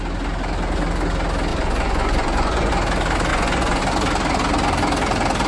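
Diesel engine of a Mitsubishi Fuso Canter truck idling steadily.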